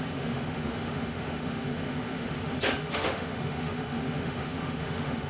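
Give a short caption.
Tableware clinking.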